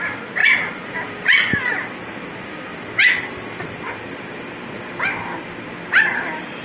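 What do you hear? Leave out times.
15-day-old Siberian husky puppies yelping and squeaking.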